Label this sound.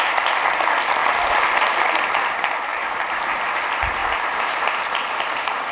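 applause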